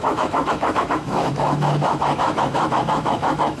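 Pen scribbling back and forth on paper in a spiral planner, crossing items off a to-do list: quick scratchy strokes at about eight a second, stopping about three and a half seconds in.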